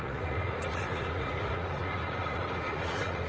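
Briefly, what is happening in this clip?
Niesen funicular running on its track: a steady low hum with a thin, steady high whine, as the car and its haul cable move along the viaduct. A few light clicks come through the hum.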